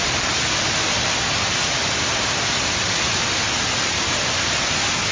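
Rain Vortex indoor waterfall, a column of water pouring from a round opening in a glass dome into the pool below, making a steady, even rush of falling water.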